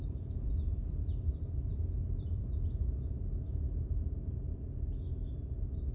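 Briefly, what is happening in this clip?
Steady low rumble of a car creeping along in slow traffic, heard from inside the car.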